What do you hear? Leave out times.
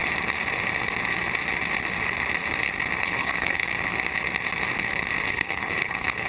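Claas Mercator combine harvester running, a steady, unbroken mechanical drone with a constant whine.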